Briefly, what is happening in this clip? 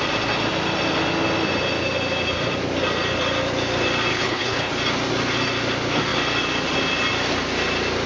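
Two-stage snowblower's small gas engine running steadily under load as the machine, fitted with an upgraded impeller kit, cuts through and throws wet snow.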